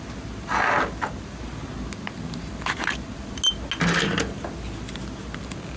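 Small plastic handling sounds: a short rustle, then a few clicks and one sharp click with a brief high ring as a round plastic lip balm container is opened, followed by a short scrape.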